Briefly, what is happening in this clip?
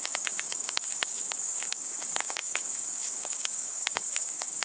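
A steady high-pitched chorus of crickets, with the wood campfire crackling and popping irregularly throughout.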